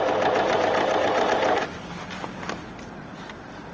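Domestic sewing machine stitching through a folded denim jeans hem with a fast, even clatter of stitches, then stopping about two seconds in, after which a few faint clicks are heard.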